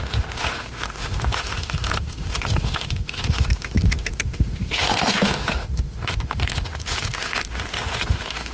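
Freshwater snail shells clicking and clattering against one another as handfuls are scooped up from wet mud, with wet squelching, in irregular bursts; a louder stretch of clatter a little past the middle.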